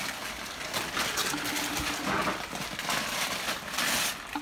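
Christmas wrapping paper rustling and crinkling as presents are unwrapped, with a few louder rips about a second, two seconds and four seconds in.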